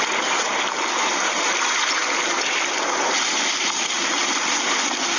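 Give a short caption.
Steady rush of heavy rain and flooding water: an even, unbroken hiss with no let-up.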